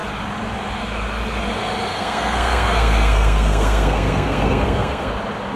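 A road vehicle passing by on a city street: its engine rumble and tyre noise swell to a peak about three seconds in, then fade away.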